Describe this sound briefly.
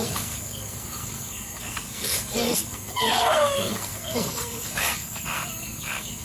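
An American Bully whining and grunting as she resists liquid dewormer given into her mouth by syringe.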